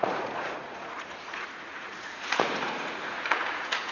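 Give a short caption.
Ice hockey play.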